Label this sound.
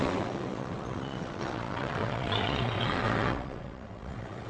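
traffic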